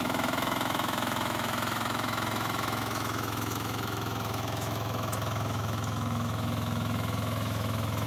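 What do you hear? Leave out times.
Small red single-cylinder air-cooled diesel engine of a homemade 4x4 tractor running steadily.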